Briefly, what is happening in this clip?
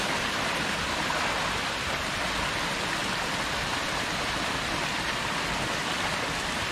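Steady rushing and splashing water from a tank crowded with feeding catfish churning the surface, mixed with water running from hoses and pipes.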